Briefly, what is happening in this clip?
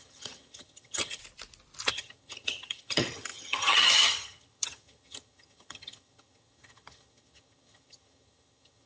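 Small plastic cups clicking and crinkling as soft foam clay is pulled out of them and handled.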